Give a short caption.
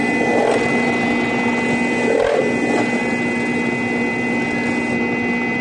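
Benchtop drill press motor running steadily.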